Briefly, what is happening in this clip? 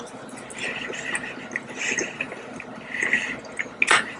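Close-miked chewing of a soft donut: irregular wet mouth smacks and clicks, with a faint steady hum behind.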